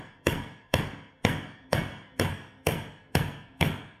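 A small 8-ounce hammer driving a nail into the end of a wooden box with steady, even blows, about two a second. Each blow is a sharp knock with a brief ring.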